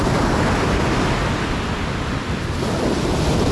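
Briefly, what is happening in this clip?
Sea surf breaking and washing up a sandy beach, with wind buffeting the microphone.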